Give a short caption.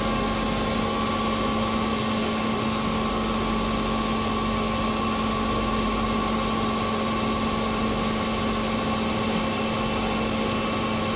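CNC machine running steadily: an even mechanical hum with a low tone and a higher whine, each held at one pitch, without breaks or knocks.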